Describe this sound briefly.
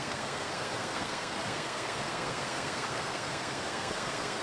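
Waterfall cascading down over rocks: a steady, unbroken rush of falling water.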